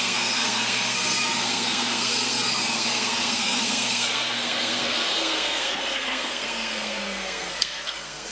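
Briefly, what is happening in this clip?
Portable table saw ripping a strip of wood, running loud and steady.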